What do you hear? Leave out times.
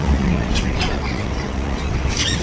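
Scattered short, high bird chirps a few times, over a steady low outdoor rumble.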